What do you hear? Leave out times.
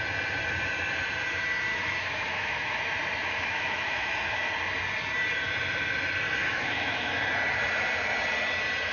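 Milwaukee electric heat gun running steadily, its fan blowing with an even rush and a high whine, as it melts frost off a refrigerator's iced-up freezer evaporator coil.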